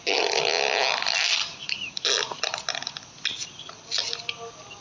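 Hands tearing the white pith off a large peeled fruit: one long tearing sound lasting about a second, a shorter one a little later, then scattered small crackles and clicks.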